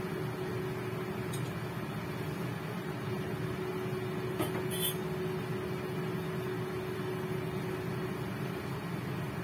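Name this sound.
induction cooker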